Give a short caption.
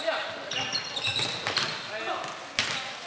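Floorball game sounds in a large sports hall: players and spectators calling out, their voices echoing, with frequent sharp clacks of sticks and the plastic ball.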